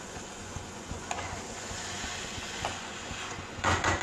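Metal spatula stirring thick carrot halwa in a steel kadai, with a few faint scrapes, then several sharp clinks of the spatula against the pan near the end, over a low steady hum.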